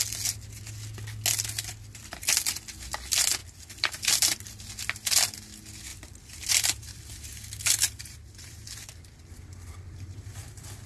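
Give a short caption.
Dry twigs and brushwood crackling and snapping as they are handled and laid as kindling in a brick firebox.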